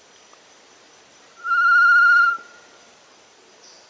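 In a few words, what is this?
whistled call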